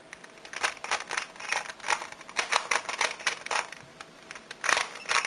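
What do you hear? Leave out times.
3x3 Rubik's cube being turned fast in a speedsolve: rapid bursts of plastic clicking and clacking from the turning layers, broken by brief pauses.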